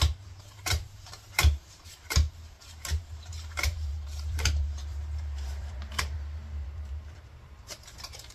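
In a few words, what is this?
booster pack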